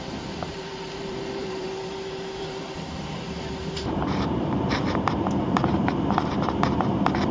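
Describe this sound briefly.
Jet airliner heard from inside the cabin during its takeoff run.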